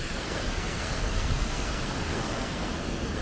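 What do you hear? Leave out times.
Wind rushing over the camera's microphone.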